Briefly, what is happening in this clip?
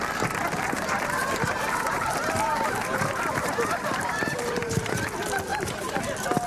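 Many overlapping voices, with quick running footsteps on pavement.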